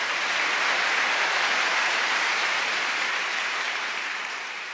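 Large stadium crowd applauding on an old, worn recording, a steady wash of clapping that fades away near the end.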